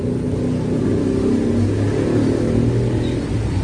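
A motor vehicle engine running as a steady low drone, its pitch shifting slightly about halfway through.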